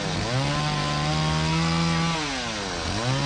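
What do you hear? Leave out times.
Stihl two-stroke chainsaw cutting into jackfruit-root wood.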